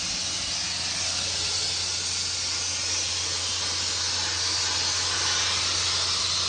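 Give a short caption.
Sandblaster nozzle hissing steadily as abrasive media is blasted against a car body's bare steel underside, with a steady low hum beneath it.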